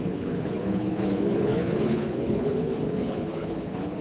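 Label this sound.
race car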